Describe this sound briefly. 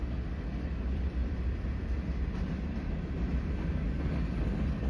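Freight cars of a long mixed freight train rolling past close by: a steady, loud rumble of steel wheels on rail with a clickety-clack as the wheels cross the rail joints.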